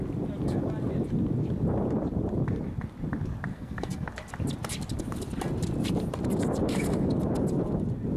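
Tennis rackets hitting the ball during a doubles rally: a series of short sharp pops, most of them in the second half, over a steady low rumble and indistinct voices.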